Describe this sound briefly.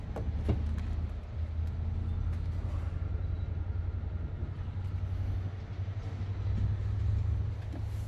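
Steady low rumble with a couple of sharp knocks.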